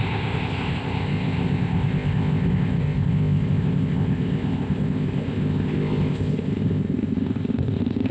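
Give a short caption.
New Holland 1545 combine harvester running while harvesting rice: a loud, steady engine and machinery drone whose pitch steps up and down several times as the engine speed changes.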